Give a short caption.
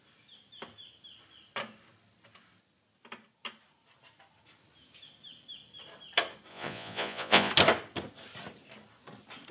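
Irregular plastic clicks, knocks and rattles of an LCD TV's back cover, screws and stand being handled and fitted.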